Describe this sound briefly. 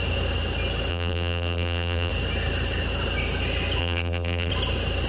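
Steady, high-pitched chorus of forest insects, crickets or cicadas, with a low steady rumble underneath.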